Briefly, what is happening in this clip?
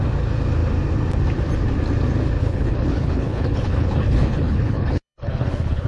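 Motorcycle engine running steadily under way.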